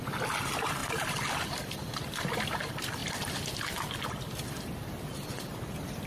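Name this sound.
fish splashing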